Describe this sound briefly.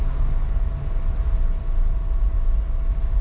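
A car heard from inside its cabin.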